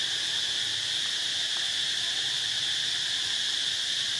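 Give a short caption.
A steady, high-pitched chorus of insects droning evenly.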